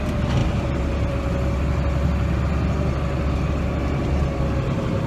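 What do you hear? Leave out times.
Combine harvester running steadily under load, heard from inside its cab: a deep engine drone with a faint steady whine over it.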